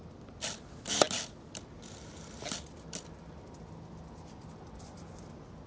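Mule deer browsing dry plant stalks on a trellis: a quick run of short rustles, snaps and crunches in the first half, loudest about half a second in.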